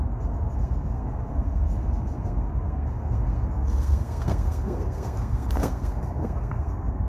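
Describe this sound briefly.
Steady low rumble of wind on the microphone.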